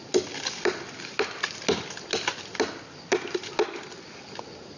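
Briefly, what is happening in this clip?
A blade chopping into a tree trunk.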